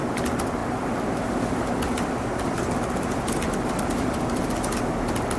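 Computer keyboard typing: irregular, scattered key clicks over a steady low room hum.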